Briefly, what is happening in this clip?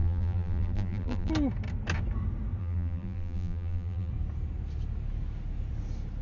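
Audi R8 V10 engine heard from inside the cabin.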